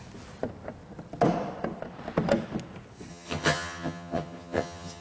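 Plastic push-dart fasteners being worked out of a snowmobile's plastic body panels by hand: a series of short, sharp plastic clicks and taps about a second apart.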